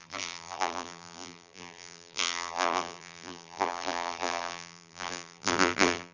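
Wooden spoon stirring and tossing sauced tagliatelle in a non-stick pot, in irregular strokes that grow loudest about five and a half seconds in, over a faint steady low hum.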